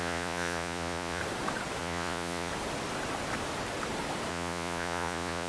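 Water swishing and splashing around a wooden paddle worked through the water beside a small paddled boat, with a steady rushing hiss throughout and a few faint drips.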